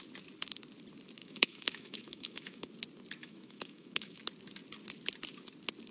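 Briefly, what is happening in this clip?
Watercolour brush working on paper: a dense, irregular crackle of small scratchy clicks, over a steady low hum.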